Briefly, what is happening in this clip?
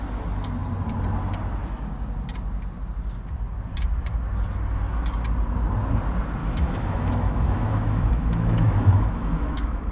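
Cars passing several times, each swelling and fading, over a low rumble, with scattered light metallic clicks and clinks from a hand tool working the rear brake caliper bolts.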